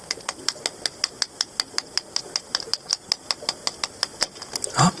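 A small hammer tapping a hollow plastic surprise egg in quick, even strokes, about five a second, to crack it open along its seam. The taps stop about four and a half seconds in, after a last, stronger knock.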